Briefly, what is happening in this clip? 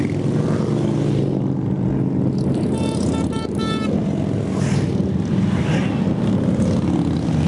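A procession of motorcycles and trikes riding past one after another, their engines a continuous low drone with the swish of each machine going by.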